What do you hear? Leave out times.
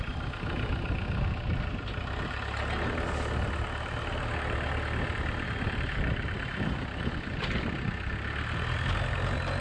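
Homemade 4x4 tractor's engine running while its front loader is worked, with a whine that rises and falls in pitch.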